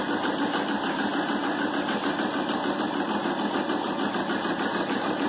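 Brother PE460LDV computerized embroidery machine stitching a design: the needle mechanism runs steadily with a fast, even rhythm.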